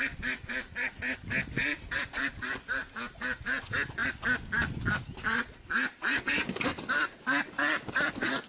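A flock of domestic ducks quacking, a steady run of short quacks at several a second.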